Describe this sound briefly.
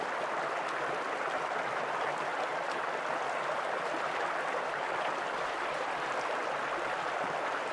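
Shallow creek water running over rocks in a steady rush.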